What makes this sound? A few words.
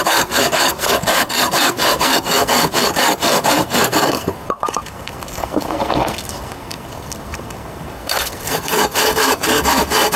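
saw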